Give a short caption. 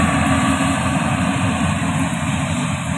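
Yanmar YH700 combine harvester's diesel engine and threshing machinery running steadily while it cuts ripe rice, slowly fading a little.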